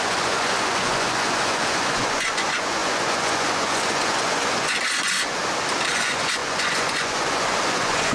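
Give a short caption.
Steady rush of a valley waterfall and its stream.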